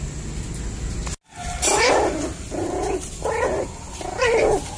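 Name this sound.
puppy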